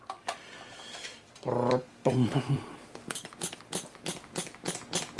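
Hand-held pressure pump being worked in quick strokes, clicking steadily about four or five times a second, as it pressurizes an outboard lower-unit gearcase to around 10–12 psi for a seal leak test. A man's short wordless hum comes about a third of the way in.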